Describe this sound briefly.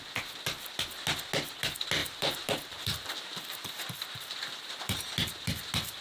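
Hands slapping and patting a lump of wet clay-and-straw cob flat on a wooden board.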